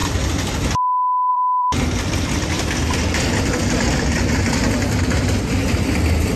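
A single steady high beep lasting just under a second, about a second in, with all other sound cut out beneath it: an edited-in censor bleep. Around it, steady outdoor street noise with a low rumble.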